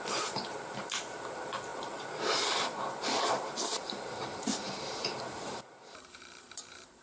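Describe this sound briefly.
Chewing sounds of a person eating a bread roll soaked in beef stew: irregular rasping chews with sharp mouth clicks.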